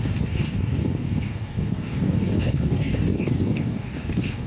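Birds calling over and over in short, high chirps and squawks, over a low rumble on the microphone that is loudest in the middle and fades about four seconds in.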